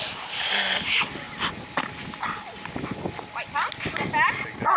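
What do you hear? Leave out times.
A dog whining in short rising-and-falling cries.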